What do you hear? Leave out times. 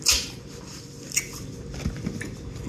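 Close-miked chewing of fried food, a string of sharp crunches and wet mouth clicks.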